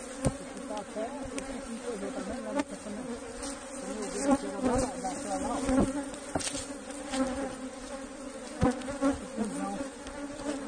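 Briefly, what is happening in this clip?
Honeybees buzzing around an opened hive in a steady, dense hum, with occasional sharp clicks and knocks.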